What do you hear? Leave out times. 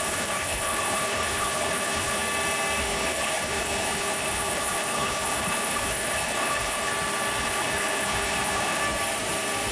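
CNC router spindle running with a half-inch end mill as it surfaces MDF in back-and-forth passes, with a vacuum cleaner hose sucking up the dust beside the cutter.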